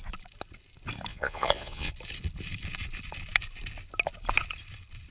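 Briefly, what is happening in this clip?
Water gurgling and sloshing, with many irregular clicks and knocks over a low rumble.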